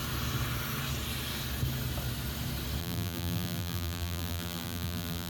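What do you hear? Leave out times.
Tap running into a sink full of soapy foam while a soaked sponge is squeezed and swished through the suds, a steady watery hiss.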